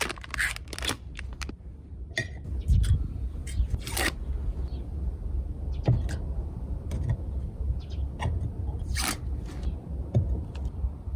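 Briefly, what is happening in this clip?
Handling noises from hands working with a thermoelectric module and metal CPU cooler heatsinks.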